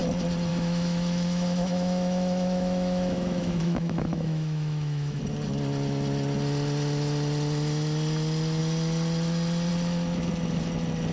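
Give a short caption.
BMW S1000R's inline-four engine running under load with wind rumble on the bike-mounted camera.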